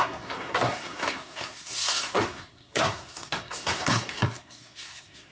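Paper and craft tools being handled on a cutting mat: soft rustling with several sharp taps and clicks, quieter near the end.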